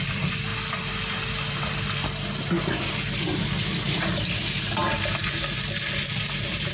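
Chopped garlic and ginger sizzling in hot oil in a non-stick pan, a steady frying hiss. From about two and a half seconds in, a spatula stirs and knocks against the pan a few times.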